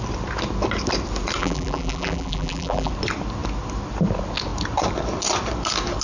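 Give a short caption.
Close-miked chewing of a mouthful of beshbarmak, flat noodles and boiled meat.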